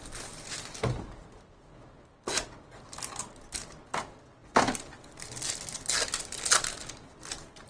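A sealed trading card box being torn open and its plastic-wrapped contents unwrapped: a run of short tearing and crinkling sounds.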